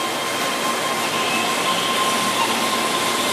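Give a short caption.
Keihan 13000-series electric train pulling away from the platform.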